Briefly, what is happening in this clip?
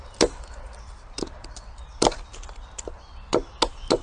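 Small Tivoli hatchet chopping at a stick to point it into a tent peg.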